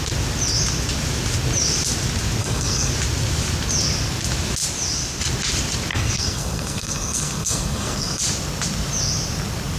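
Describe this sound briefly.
Spoon and hands stuffing a filling into long eggplants, heard as scattered sharp clicks and taps.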